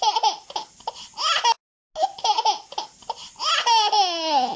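A baby laughing and squealing in short high-pitched laughs, broken by a brief moment of silence about two seconds in, and ending in one long squeal that falls in pitch.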